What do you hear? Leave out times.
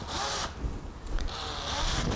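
Cordless drill-driver driving a screw into wood. It starts in a few short bursts of the motor.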